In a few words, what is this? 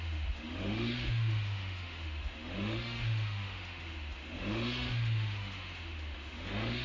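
car exhaust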